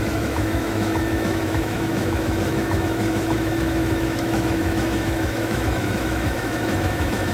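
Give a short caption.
Electric upright carpet-cleaning machine running steadily as it is pushed over carpet: a constant motor drone with a steady high whine.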